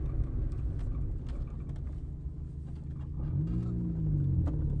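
Fiat Punto 1.2's four-cylinder engine running at low revs inside the cabin as the rally car rolls slowly after the stage, with one brief rise and fall in revs about three and a half seconds in.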